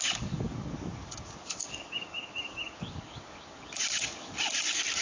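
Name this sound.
airsoft gun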